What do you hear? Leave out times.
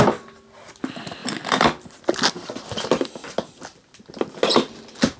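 Plastic handling noises as the motor head of a Makita DVC150L vacuum is lowered onto its tank and pressed into place.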